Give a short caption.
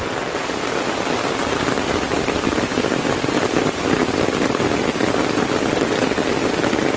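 Heavy rain falling steadily on an umbrella held overhead and on the dense foliage around it.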